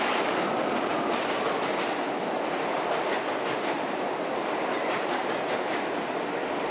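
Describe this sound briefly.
New York City Subway R68 train with Westinghouse propulsion running into the station, a steady rumble of steel wheels on rail with a rapid clatter of clicks over the rail joints.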